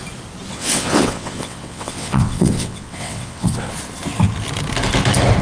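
Irregular clicks and knocks of hands working at a 1960 Chrysler 300F's steering column and turn signal switch, with a louder clunk about five seconds in.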